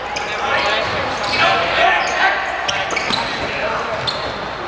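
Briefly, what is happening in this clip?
Basketball game sounds on a hardwood gym court: a ball bouncing as it is dribbled and sneakers squeaking in short bursts, over the voices of players and spectators.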